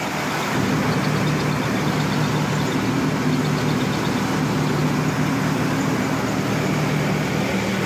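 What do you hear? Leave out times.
Sonalika DI-50 tractor engine running steadily, driving a tractor-powered rice mill, together with the mill's continuous grinding rush as it hulls rice.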